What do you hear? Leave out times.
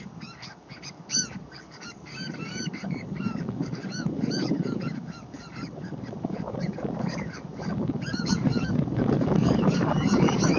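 Birds calling.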